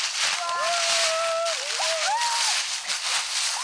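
A man's excited, drawn-out shout of "let's go", held for over a second and wavering in pitch, followed by shorter exclamations.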